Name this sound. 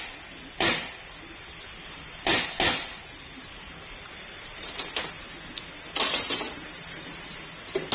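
knocking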